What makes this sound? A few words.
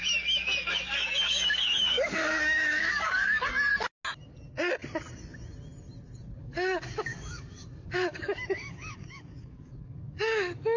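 laughter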